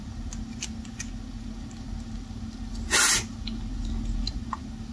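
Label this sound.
pen piston mechanism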